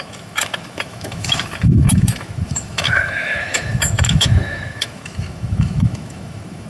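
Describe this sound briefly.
Hand wrench working a nut on a bolt of a Tucker snow groomer's steel track cleat: bunches of quick ratcheting clicks and metal clinks, with pauses between.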